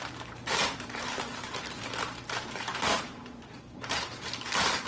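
A brown paper shipping bag being torn open and rummaged through, making crinkling, ripping rustles in several short bursts. The loudest come about a second in and about three seconds in, with more near the end.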